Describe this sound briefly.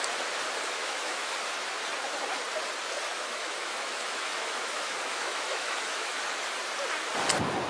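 Steady ocean surf mixed with wind on the microphone.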